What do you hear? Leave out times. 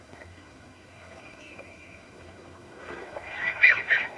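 American wigeon calling.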